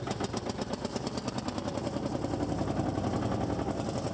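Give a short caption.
1952 Field Marshall Series 3A tractor's single-cylinder two-stroke diesel engine running as the tractor drives along, its exhaust beating in a fast, even rhythm.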